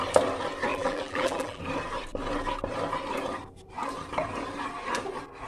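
A wooden masher churning cooked bathua and methi greens in an aluminium pressure cooker: a wet, continuous squelching and scraping, with a few sharp knocks of the wood against the pot.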